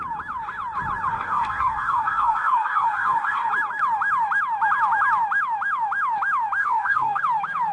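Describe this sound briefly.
Emergency-vehicle siren: a few slow wailing sweeps.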